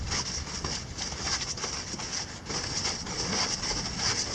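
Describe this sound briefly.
Nylon fabric rustling and crinkling in quick, irregular scrunches as a sleeping bag is stuffed by hand into a stuff sack.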